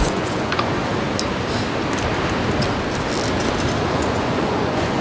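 Steady wash of ocean surf, with a few light metallic clinks and jingles of climbing carabiners and cams being handled.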